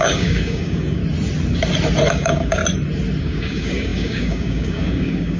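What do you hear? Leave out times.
Metal knife and fork clinking and scraping against a plate while cutting a pancake, in three short bursts of clicks.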